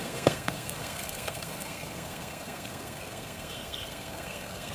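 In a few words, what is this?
camera shutter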